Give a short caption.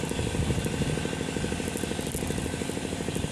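An engine running steadily at a fast, even chug.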